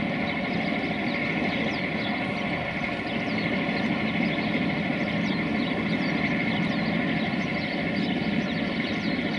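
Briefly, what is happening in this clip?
Bombardier Traxx electric locomotive running slowly while shunting, its cooling blowers and traction equipment making a steady hum with a constant high whine.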